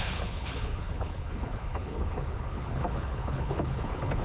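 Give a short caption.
A steam locomotive's chime whistle blows several long blasts over a steam hiss.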